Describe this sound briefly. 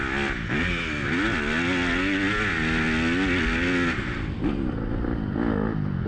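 Yamaha YZ250F four-stroke single-cylinder motocross bike being ridden hard, its engine revving up and dropping back again and again as the rider accelerates and shifts.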